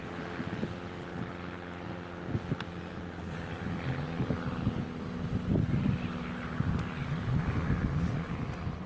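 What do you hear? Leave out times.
Silence Twister aerobatic plane's propeller engine droning in flight.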